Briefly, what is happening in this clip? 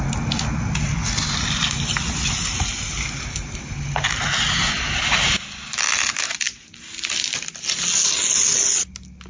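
Clear protective plastic film being peeled off a PC case's clear panel: a crackling, tearing peel in several stretches with short pauses, the loose film crinkling in the hand.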